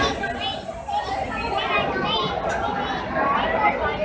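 Background chatter of many voices, children's among them, in a busy crowd.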